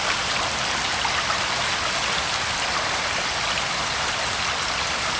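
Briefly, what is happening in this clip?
A shallow stream running over stones: a steady rush of flowing water.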